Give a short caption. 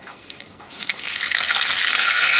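A painted rain stick tipped on end, its pebbles trickling down inside.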